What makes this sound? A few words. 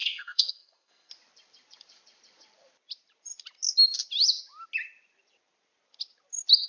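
bird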